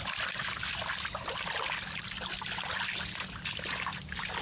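Hands squelching and sloshing through wet mud and shallow muddy water, with irregular small splashes and trickles.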